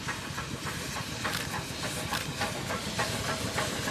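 YD-class 2-8-2 steam locomotive working a train, its exhaust chuffing about three beats a second over a steady hiss of steam, growing slightly louder near the end as it approaches.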